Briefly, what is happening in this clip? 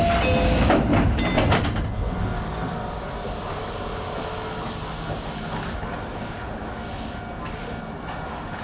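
Keio Line electric train running, heard from the cab: a steady low rumble with wheels clicking over rail joints, growing quieter as it slows.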